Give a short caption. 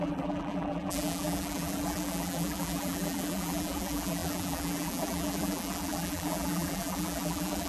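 Abrasive blast cabinet: the hissing rush of the blast gun on a chrome bumper over-rider, over a steady machine hum.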